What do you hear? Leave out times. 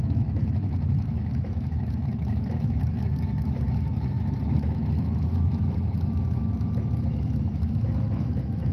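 A drag-racing Chevrolet Monte Carlo and pickup truck idling side by side at the starting line, their engines making a loud, steady, deep rumble with light revving while they stage.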